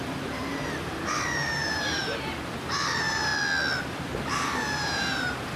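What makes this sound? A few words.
bird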